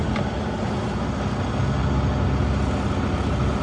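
Heavy truck's diesel engine starting up and running, heard from inside the cab. Its low rumble swells about two seconds in and eases back near the end as it settles.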